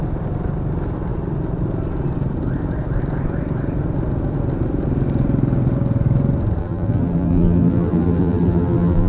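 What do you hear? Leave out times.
Motor scooter engine running underway.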